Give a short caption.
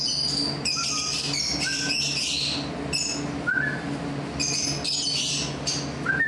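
Many small birds chirping and chattering almost without pause, with a few short rising chirps, over a steady low hum.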